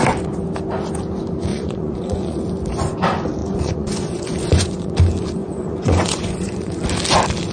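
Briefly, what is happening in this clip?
Plastic cling wrap pulled and crinkled around cookie dough, with hands patting and pressing the wrapped dough on a wooden counter, giving scattered soft knocks. A steady low hum runs underneath.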